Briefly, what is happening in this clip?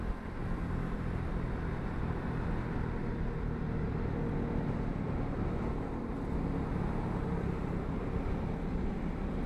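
Motorcycle engines running steadily at highway cruising speed, with road noise.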